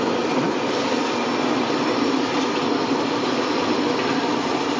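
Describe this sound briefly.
Large aluminium cooking pot of meat and stock at a hard rolling boil: a steady rushing, bubbling noise, with an occasional faint knock.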